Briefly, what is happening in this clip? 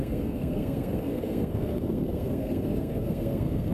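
Wind buffeting the camera's microphone during a fast ski descent, a loud low rumble mixed with the hiss of skis on the snow.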